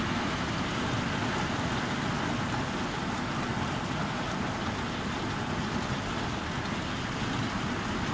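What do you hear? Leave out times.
Rain pouring steadily during a thunderstorm, an even hiss with no breaks.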